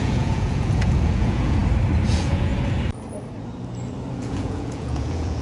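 Car cabin noise from a moving car: a steady low road and engine rumble. About three seconds in it cuts off abruptly to a quieter low hum.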